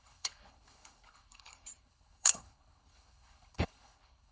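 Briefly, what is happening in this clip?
Light clicks and metal clinks from a ratchet and hands working the Torx bolts of the engine's high-pressure fuel pump to take it off.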